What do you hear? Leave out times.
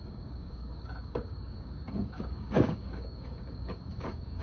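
A few light knocks and clicks as car front-end parts are handled and fitted.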